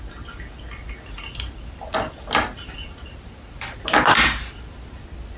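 Small plastic robot fish toy, pushed off the bath rim by a kitten's paw, dropping into the bathtub with a short splash about three and a half seconds in. A couple of faint taps come shortly before it.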